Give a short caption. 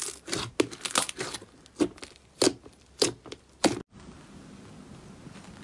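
Fluffy white slime being squeezed and kneaded by hands in a plastic tub, giving an irregular run of sharp, sticky crackles and pops.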